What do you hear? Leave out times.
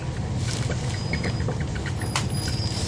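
Inside a 2011 NABI 40-SFW transit bus: the steady low drone of its Cummins ISL9 diesel.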